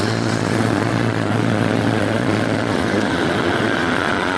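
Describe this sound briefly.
Road traffic going by.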